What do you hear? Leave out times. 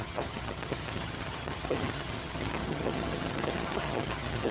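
Scattered irregular clicks and crackles, a few sharper ones among them, over a low steady hum: the surface noise of an old 1930s film soundtrack.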